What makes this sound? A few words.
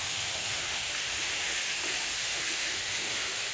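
water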